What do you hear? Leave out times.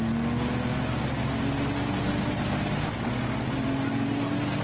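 Off-road 4x4 engine running steadily under load in deep mud.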